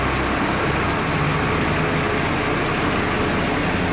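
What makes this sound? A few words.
fire engine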